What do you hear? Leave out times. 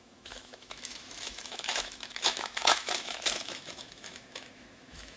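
Baseball cards being flicked and shuffled through by hand.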